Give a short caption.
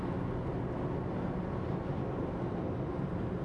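Steady road and engine noise inside a car driving at highway speed.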